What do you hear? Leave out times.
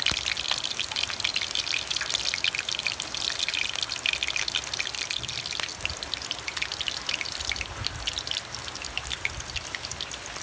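Battered banana flower deep-frying in hot oil.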